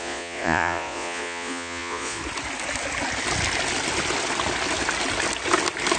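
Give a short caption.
Water rushing steadily down the sluice of a running Keene Mini Max high banker.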